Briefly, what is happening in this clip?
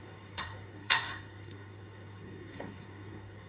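Frying pan and utensil clattering against a plate and the counter as the scrambled eggs are served.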